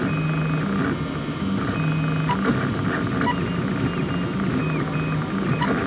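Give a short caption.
A 3D printer at work: its stepper motors sing in short steady tones that change pitch with each move, over the steady whir of the hotend cooling fan, with a few light clicks.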